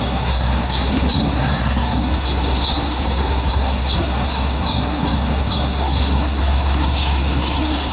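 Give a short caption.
Meadow ambience.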